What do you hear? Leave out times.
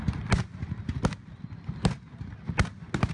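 Fireworks display.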